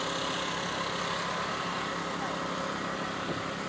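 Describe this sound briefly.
A small engine running steadily with an even hum, under the chatter of people around it.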